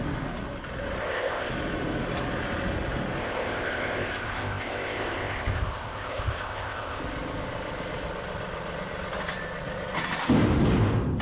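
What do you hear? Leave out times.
John Deere 2038R compact tractor's diesel engine running steadily while the loader grapple works.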